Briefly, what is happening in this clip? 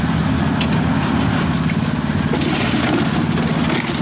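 Concrete mixer's small engine running steadily through a concrete pour, with scattered clanks and scrapes of metal pails of concrete being handled and emptied.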